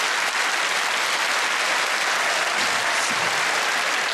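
Theatre audience applauding and laughing, a dense, steady clatter of clapping that eases slightly toward the end.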